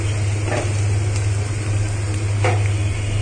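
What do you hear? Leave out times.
Sliced onions and whole spices sizzling in mustard oil in a non-stick pan, over a steady low hum.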